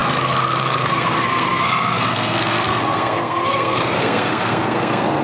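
V8 engines of a pack of Chevrolet Camaro and Pontiac Firebird race cars running hard as they pass and carry on down the track. A loud, steady drone with a high engine note held throughout.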